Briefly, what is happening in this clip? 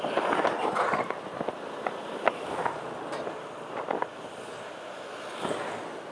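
A motor vehicle's engine running over a noisy background, with a steady hum that comes and goes, and many sharp clicks and knocks scattered throughout.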